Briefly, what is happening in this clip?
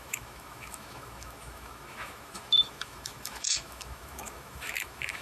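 Chihuahua puppy chewing and gnawing on a fluffy plush toy: faint scattered clicks and ticks of teeth and fabric.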